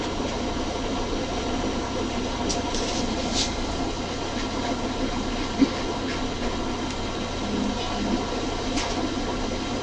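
Low steady background hiss and hum, with faint scratchy strokes of an alcohol marker's nib on paper about two and a half to three and a half seconds in.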